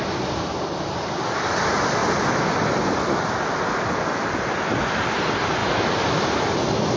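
Black Sea surf breaking and washing up a sandy beach, a steady rush of water that swells slightly about one and a half seconds in.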